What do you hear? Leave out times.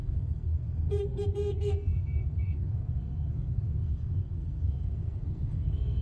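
Steady low rumble of a car's engine and road noise heard from inside the cabin in slow city traffic.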